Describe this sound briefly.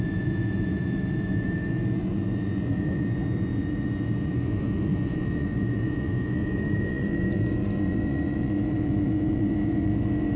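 Boeing 747-400 jet engines at climb power after takeoff, heard from inside the passenger cabin.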